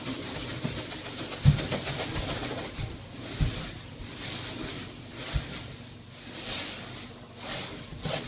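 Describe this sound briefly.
Dry hay being rustled by hand, a crackly swishing that swells and eases in repeated waves, with a few soft low thumps among it. The rustling is the cue used to set guinea pigs popcorning.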